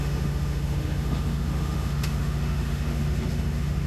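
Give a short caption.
Steady engine drone of a side-by-side UTV towing a Swisher rough-cut brush mower, which has its own engine, through tall grass and weeds.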